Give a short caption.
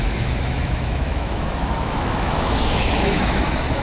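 Road traffic passing close by.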